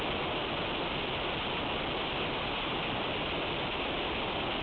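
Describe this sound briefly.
Steady, loud hiss of static on the analog FPV video link's audio, even and unchanging, with no motor tone in it.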